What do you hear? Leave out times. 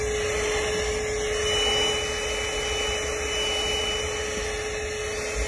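THISWORX 12-volt handheld car vacuum running steadily with a constant whine, its nozzle sucking up crumbs and grit from car floor carpet.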